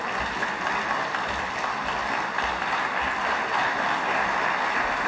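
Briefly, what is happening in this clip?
Large audience applauding steadily in a reverberant concert hall.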